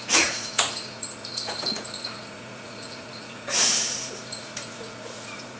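A cat scuffling on a carpeted cat tree: a few short scratchy scrapes, then a longer rustle about four seconds in, over a steady low hum.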